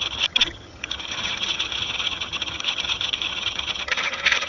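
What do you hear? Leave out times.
Water sound picked up by an underwater camera towed behind a slow-trolling boat: a steady high whine with water rushing past.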